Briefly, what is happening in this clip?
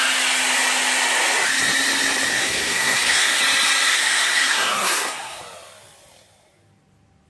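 A 775 12-volt DC motor in a PVC pipe housing switched on by clipping its battery leads.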